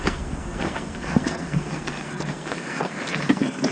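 Footsteps of people walking on an unpaved earth and gravel path, a run of irregular steps.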